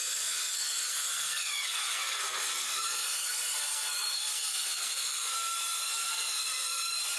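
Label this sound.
circular saw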